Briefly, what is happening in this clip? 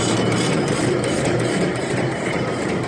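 Double-twist barbed wire machine running.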